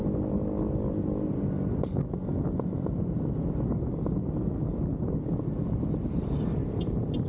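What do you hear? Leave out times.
Motorcycle riding along at a steady speed: an even engine note that holds level over a low rumble.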